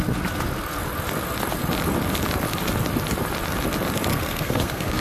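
Wind buffeting the microphone of a camera carried on a moving bicycle, with tyre and road rumble and scattered small clicks and rattles.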